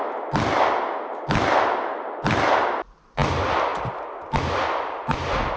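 A 9mm semi-automatic pistol firing six shots at a steady pace, about one a second, each sharp crack followed by a long echo that dies away before the next.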